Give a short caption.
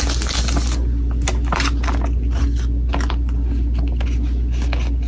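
Stickers being peeled off a plastic sticker sheet and handled with metal tweezers: light crinkling of the sheet with scattered small clicks.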